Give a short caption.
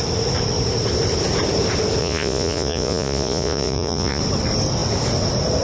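Insects trilling steadily in two high-pitched bands, over a low steady rumble, with a few brief chirps.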